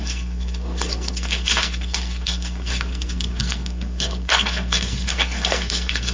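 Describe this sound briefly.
Paper crinkling and rustling as a folded paper airplane is handled, with many short, faint crackles as its folds are pressed into creases.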